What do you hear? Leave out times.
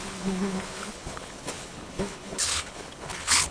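A hammer driving a tent peg.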